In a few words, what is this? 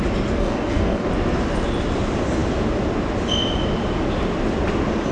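subway train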